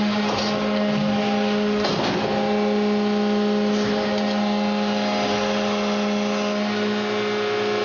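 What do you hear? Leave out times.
Horn hydraulic CNC tube bender running through a tight-radius bend on 4-inch stainless tube: a loud, steady hum of even pitch.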